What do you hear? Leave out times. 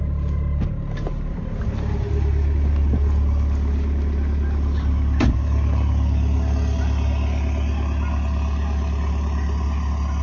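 BMW E46 Compact's 2.0-litre four-cylinder diesel (204D4) idling steadily while warming up after a cold start in deep frost.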